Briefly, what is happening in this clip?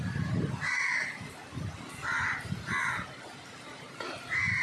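Crows cawing repeatedly, short harsh caws in runs of two or three, over the steady hiss of monsoon rain.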